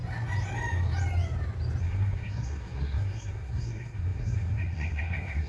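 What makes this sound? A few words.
birds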